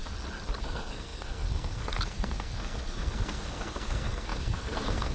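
Mountain bike riding fast down a wet, slippery muddy trail: a steady rush of tyre noise on mud and leaf litter with small rattles and clicks from the bike, over a low rumble of wind on the microphone.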